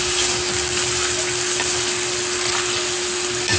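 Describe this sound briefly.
Chicken pieces sizzling in hot oil in a wok as they are stirred and turned over with a wooden spatula, the frying giving a steady hiss with scattered scrapes and knocks of the spatula against the pan. The chicken is being flipped after its underside has browned, so the other side can fry.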